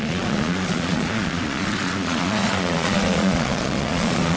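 A pack of motocross bikes racing together, many engines revving at once and overlapping. The sound grows a little louder about halfway through as the bunch comes closer.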